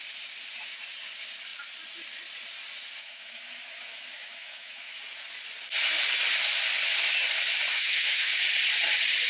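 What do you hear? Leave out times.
Steak tenderloins sizzling as they sear in a stainless-steel skillet.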